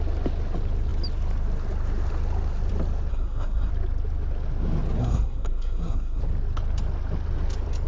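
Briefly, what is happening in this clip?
Outboard motor running steadily at trolling speed, a continuous low drone mixed with water rushing past the hull.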